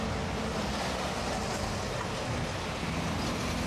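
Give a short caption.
Busy city street traffic led by heavy diesel lorries running and pulling away.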